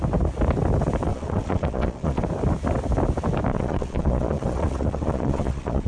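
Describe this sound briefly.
Heavy wind buffeting the microphone aboard a moving sightseeing ship, in irregular gusts, over a low rush of ship and water noise.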